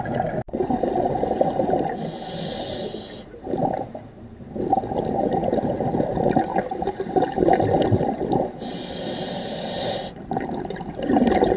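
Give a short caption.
A scuba diver breathing through a regulator underwater.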